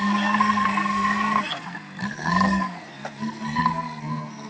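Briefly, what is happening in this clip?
JCB 3DX backhoe loader's four-cylinder diesel engine revving up and down and labouring as the front bucket is driven into a gravel pile, with a high whine from the hydraulics in the loudest, heaviest stretches.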